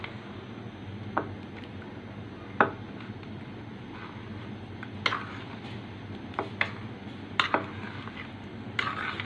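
Metal spoon stirring custard powder into milk in a glass bowl, clinking sharply against the bowl's side now and then, over a steady low hiss.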